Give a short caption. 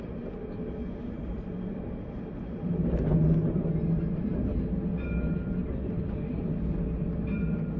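Paris T3a tram running on its rails, with a steady low rumble.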